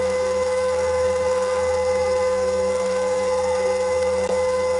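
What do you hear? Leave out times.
RC helicopter heard through its onboard camera: a steady whine of several tones from its motor and spinning rotor.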